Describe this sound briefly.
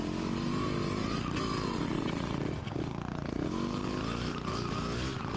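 Small dirt-bike engines running, their revs rising and falling constantly.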